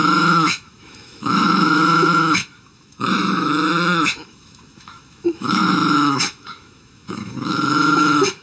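Small shaggy dog growling with teeth bared at a bare foot pushed toward it: five long, drawn-out growls of about a second each, with short pauses between.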